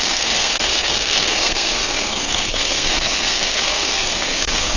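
A pan of vegetables sizzling steadily in the high heat of a countertop pizza oven, with faint crackles as pieces of zucchini are dropped in.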